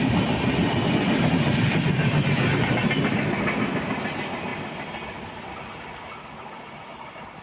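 Passenger coaches of an express train running through a station at speed without stopping, wheels clattering on the rails. The last coach passes about three and a half seconds in, and the sound fades steadily as the train moves away.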